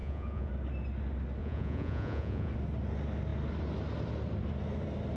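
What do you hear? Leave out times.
Diesel gravel dump truck with a wagon dump trailer reversing, its backup alarm beeping at a steady pace over the engine.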